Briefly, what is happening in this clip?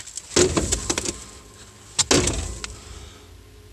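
A gloved hand sweeping snow and ice off a skid-steer's vinyl seat: a few sharp swipes, each dying away quickly.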